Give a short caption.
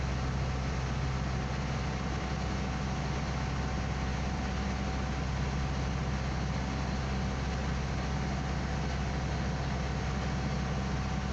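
Water taxi's engine running steadily under way, heard loud from on board: a constant low drone with a faint steady whine above it.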